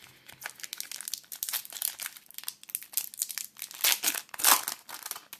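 Metallic foil wrapper of a trading-card pack crinkling as it is picked up and torn open by hand, in irregular crackles that grow louder about three and a half to four and a half seconds in.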